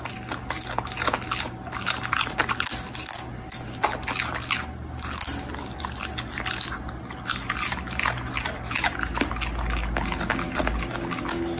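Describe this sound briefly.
Husky biting and chewing crisp napa cabbage leaves taken from a hand: irregular crunches throughout.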